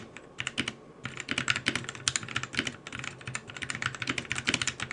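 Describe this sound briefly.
Continuous typing on a Drop Carina 60% mechanical keyboard fitted with Gateron Cap Milky Yellow linear switches: a dense run of keystroke clacks.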